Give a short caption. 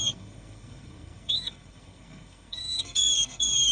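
Newborn hedgehog giving high, thin peeping squeaks in short runs of one to five.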